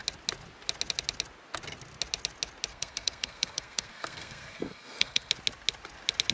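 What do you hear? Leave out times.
Typewriter keys striking in quick runs of clicks.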